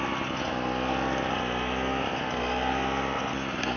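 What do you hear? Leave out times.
AS-Motor AS 63 walk-behind high-grass mower running as it cuts through dense tall grass. Its engine speed sags and recovers again and again under the changing load.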